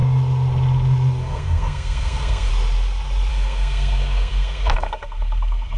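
Rigid inflatable boat's engine running at speed under water and wind noise, its steady note dropping to a lower, rougher rumble about one and a half seconds in as the boat slows. A sharp thump near the five-second mark.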